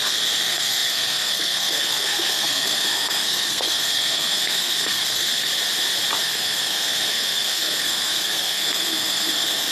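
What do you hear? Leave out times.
Steady, high-pitched drone of a forest insect chorus.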